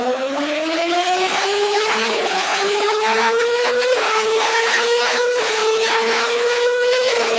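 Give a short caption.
Sport motorcycle engine run up through the gears on a chassis dyno.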